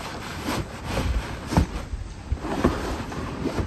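Camping gear being handled and shifted into place while packing: irregular light knocks and rubbing, with a few short strikes scattered through.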